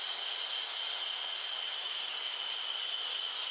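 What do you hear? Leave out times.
H5 series Shinkansen trainset running into a station.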